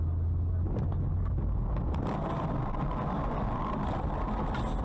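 Car road noise heard from inside the cabin: a steady low engine and road hum, a few sharp knocks between one and two seconds in, then a louder rushing tyre noise as the car veers sharply.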